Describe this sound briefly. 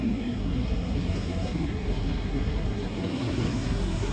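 Road traffic on a wide city street: vehicle engines running.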